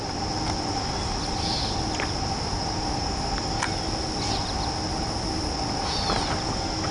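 Steady, faint high-pitched insect buzzing with a few faint bird chirps, and a single sharp click about three and a half seconds in.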